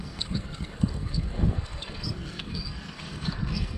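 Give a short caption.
Wind buffeting the microphone in uneven gusts, a low rumble, with a few faint short high chirps.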